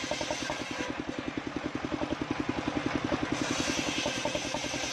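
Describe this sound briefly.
Circular saw bench with its engine running steadily, ripping waru (sea hibiscus) wood into battens.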